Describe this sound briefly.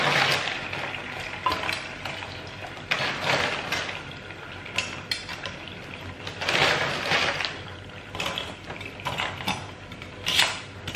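Food frying in oil in a ceramic-coated pan, a steady sizzle, with several bouts of a metal spatula scraping and clinking against the pan as the pieces are turned.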